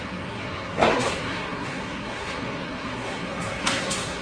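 Metal furniture frame knocking as it is handled and set on a wooden floor: one solid knock about a second in and a lighter click near the end, over a steady hiss.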